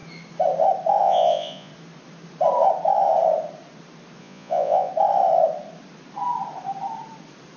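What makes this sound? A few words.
dove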